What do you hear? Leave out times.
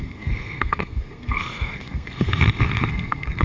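Giant Trance full-suspension mountain bike rolling along a gravel and leaf-covered forest trail: uneven tyre rumble with sharp clicks and rattles from the bike scattered throughout.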